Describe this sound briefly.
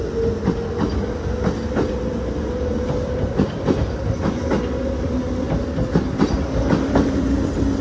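JR West 381 series electric limited express pulling out and accelerating past: a rising whine and rhythmic clicking of wheels over rail joints. It grows louder as the cars go by.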